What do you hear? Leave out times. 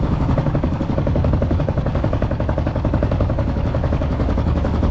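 Predator 224 cc single-cylinder engine of a Swamp Runner mud motor running steadily with the boat under way, a rapid even exhaust putter.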